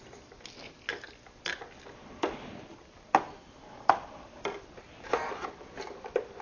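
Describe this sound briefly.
Scattered light clicks and taps of hands handling a radio-control transmitter and model parts on a hard workbench, the transmitter's switch flipped to set the flaps to the down position. About a dozen separate clicks.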